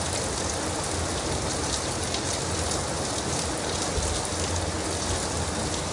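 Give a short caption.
Gentle rain falling steadily: an even hiss with scattered sharper drop ticks.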